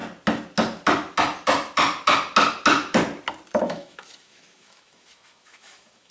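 Rubber mallet striking a wooden board in a fast run of about fifteen blows, some four a second, to knock the board free of its old nails. The blows stop about four seconds in, leaving only faint small handling sounds.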